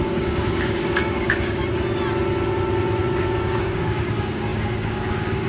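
River car ferry's engine running steadily as the ferry pulls away from the landing, a constant hum over a rapid low pulse.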